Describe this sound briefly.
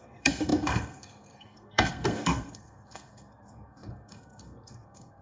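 Long-handled metal spoon stirring wet karela and onion in an aluminium pot, clanking and scraping against the pot in a few separate strokes.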